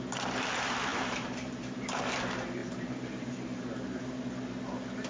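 Lionel O-gauge toy train cars rolling along the track under a steady electric hum, with a louder rushing noise for about a second near the start and a shorter one about two seconds in.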